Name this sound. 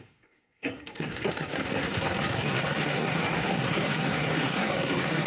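sewing machine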